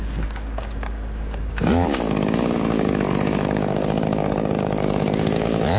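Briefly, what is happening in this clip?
Small Stihl chainsaw idling.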